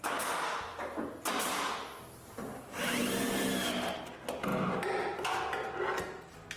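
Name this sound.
drill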